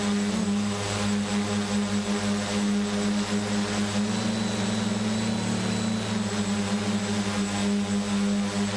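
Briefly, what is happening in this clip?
Multirotor drone's motors and propellers humming steadily, heard from its onboard camera.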